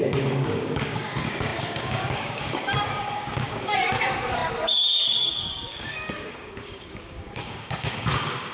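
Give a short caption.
Volleyball being played on a concrete court: the ball is repeatedly struck and thuds on the floor amid shoes and movement, with players calling out and shouting over it.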